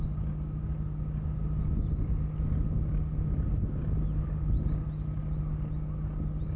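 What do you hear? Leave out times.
A steady low engine drone with a constant hum, running evenly without change.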